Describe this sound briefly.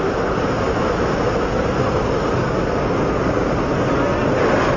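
Steady noise of a skydiving jump plane's engine and the wind rushing through its open cabin door.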